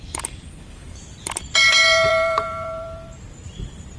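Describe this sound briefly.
Tableware being set down on a wooden table.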